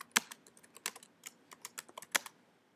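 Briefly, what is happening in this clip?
Typing on a computer keyboard: irregular keystrokes in short runs.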